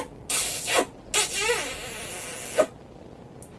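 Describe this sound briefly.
Wet kissing smacks and long hissing, sucking sounds as a woman and an African grey parrot kiss beak to lips, with a faint wavering warble in the hiss. A few sharp smacks come first.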